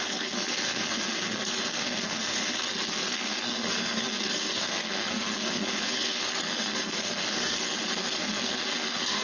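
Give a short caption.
Wire-feed (MIG) welding along the seam of a cut-and-narrowed steel wheel rim, a steady crackling hiss as the rim is turned on its jig.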